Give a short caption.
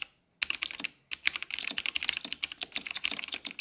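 Typing on a mechanical keyboard with Razer Green clicky switches.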